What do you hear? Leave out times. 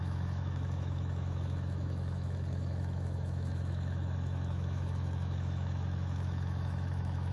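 1950 Farmall M tractor's four-cylinder engine running at a steady speed as the tractor drives along, heard close up from the driver's seat.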